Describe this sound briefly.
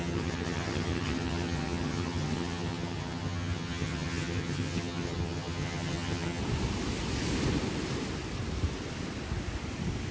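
Small waves breaking and washing up on a sandy shore.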